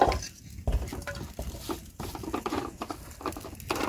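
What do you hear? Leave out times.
Metal spoon clinking and scraping against a metal pot while raw meat is washed in water, with water sloshing. Irregular light clinks throughout.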